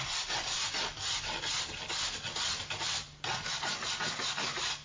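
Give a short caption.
Hand-held steel wire brush scrubbing hard along the grain of an oak cabinet door, in rapid back-and-forth strokes that cut through the old finish.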